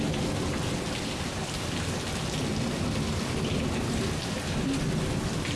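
Pounding heavy rain, a steady hiss of the downpour falling onto a water-covered concrete patio and the pool screen enclosure, with scattered drips and splashes standing out.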